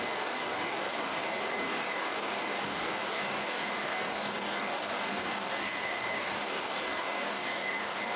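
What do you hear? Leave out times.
Ship's engine room machinery running: a loud, steady roar with a constant high whine on top.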